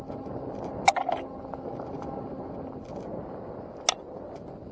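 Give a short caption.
Bicycle rolling down a dirt forest trail: steady tyre and trail noise.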